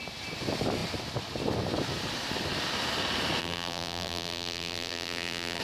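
Traffic driving past on a rain-soaked road, tyres hissing through the water. The hiss swells as a car goes by about three and a half seconds in.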